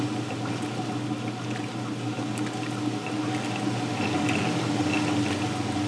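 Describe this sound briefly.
Vintage Sears Kenmore belt-drive top-load washing machine in its wash agitation: water and a load of work pants churn and slosh in the tub over the steady hum of the motor and drive.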